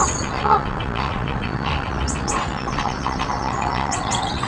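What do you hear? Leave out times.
Wild birds singing and calling, many short high chirps and phrases overlapping, with some lower short calls mixed in, over a steady low background hum.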